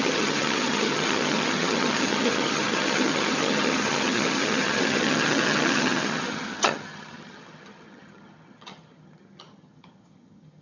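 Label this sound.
leaf blower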